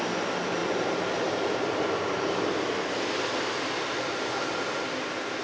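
Boeing 777-300ER's GE90-115B turbofan engines running steadily as the airliner taxis, a continuous jet noise with faint high whining tones in it.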